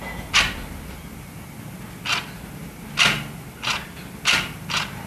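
A series of about seven short, sharp clicks at uneven intervals, the loudest a little past the middle, over a faint low hum.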